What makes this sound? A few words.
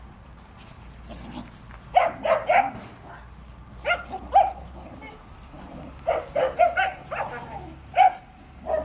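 dog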